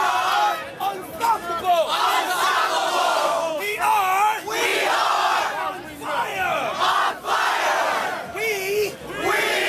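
A crowd of many voices shouting and yelling at once, with several loud single yells close by standing out above the rest.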